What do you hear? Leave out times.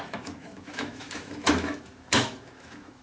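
Irregular clicks, taps and rubbing of hands working a plastic microswitch into a microwave oven's door-latch switch bracket and pushing its wiring aside, with a faint steady hum underneath.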